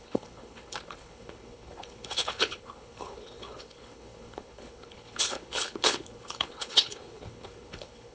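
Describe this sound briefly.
Close-miked chewing of meat stew and rice eaten by hand.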